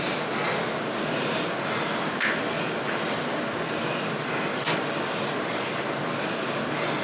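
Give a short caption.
A man straining to bend a 3/4-inch steel bar by hand: a few short, sharp breaths and small knocks over a steady background hiss.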